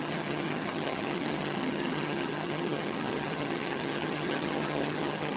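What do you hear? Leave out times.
A steady, even mechanical hum of a machine running, with a faint constant tone through it.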